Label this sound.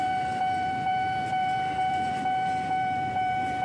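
crossing bell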